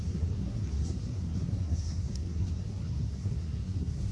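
Airliner passenger-cabin noise: a steady low rumble of the aircraft with a faint hiss above it.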